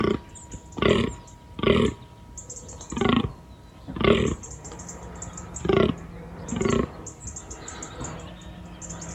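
Fallow deer buck groaning in the rut: seven short, deep, belching grunts about a second apart, which stop a little over six and a half seconds in.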